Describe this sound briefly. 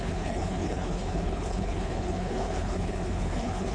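A steady machine hum made of several steady tones.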